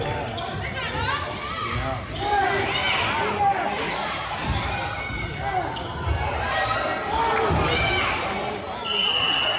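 Basketball game sounds in a large gym: a ball bouncing on the hardwood floor and sneakers squeaking as players move, under spectators' voices. Near the end a short, steady high whistle blast.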